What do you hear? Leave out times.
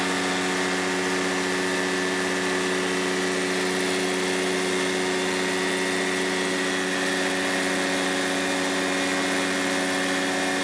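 Rans Coyote ultralight's engine and propeller running steadily in flight, heard from inside the open-sided cockpit.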